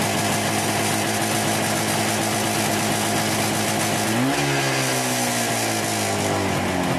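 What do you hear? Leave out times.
1983 Jawa 634's 350 cc two-stroke twin engine running on the stand. Its revs die away slowly after a throttle blip.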